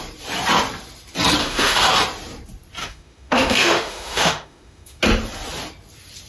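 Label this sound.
trowel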